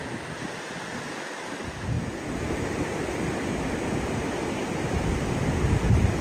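Surf breaking and washing up the beach, with wind buffeting the microphone. The buffeting comes in about two seconds in and grows stronger.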